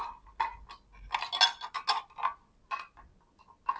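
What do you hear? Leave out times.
Scattered light clicks and taps as a slicing blade and the plastic cylinder of a KitchenAid slicer-shredder attachment are handled.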